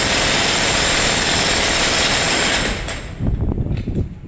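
Ryu Tekiro RDH 50 demolition hammer breaking reinforced concrete, its chisel hammering steadily and loudly, then stopping about three seconds in; a few quieter knocks and clatters follow.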